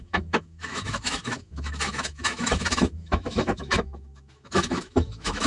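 Small rabbet plane shaving the edge of a pine board in a run of quick rasping strokes, with a few sharp ticks at the start. The board is being trimmed because it fits too tightly.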